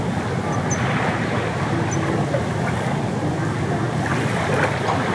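Sea water washing and lapping at the shore in a steady hiss, with a few soft swells of small waves breaking about three and a half and four and a half seconds in.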